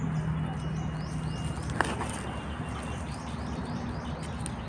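A small knife trimming a mushroom stem over dry leaf litter, with one sharp click about two seconds in. Faint bird chirps come in a quick run of high notes in the background.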